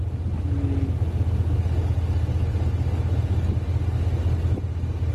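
A 2003 Chevy Silverado's engine idling steadily, heard close up in the open engine bay, with its freshly replaced alternator spinning on the belt and charging.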